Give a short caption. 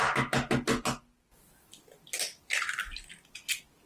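Kitchen handling sounds over a glass mixing bowl.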